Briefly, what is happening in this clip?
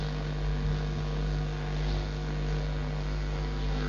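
Steady low electrical hum, mains hum in the recording's background, with faint scattered high-pitched chirps over it.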